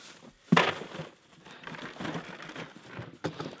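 Plastic bags crinkling and rustling as food is dug out of a plastic cooler. There is a sharp knock less than a second in, the loudest moment.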